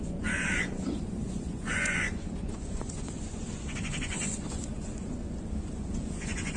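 Four short animal calls, spaced a second or two apart, the second one the loudest.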